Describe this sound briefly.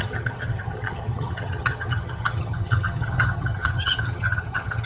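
Battery-powered Plarail toy train running on plastic track.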